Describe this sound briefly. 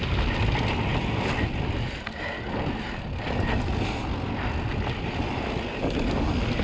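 Wind buffeting a GoPro's microphone as a mountain bike rolls down a dirt singletrack, with tyre noise on the dirt and frequent clicks and knocks from the bike rattling over bumps.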